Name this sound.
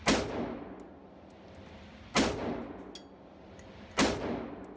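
rifle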